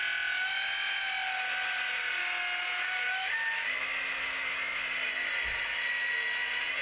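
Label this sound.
power saw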